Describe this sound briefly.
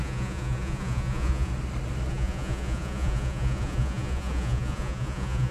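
Single-engine light aircraft's engine and propeller running steadily in flight, heard from inside the cabin as a deep, even drone that does not change.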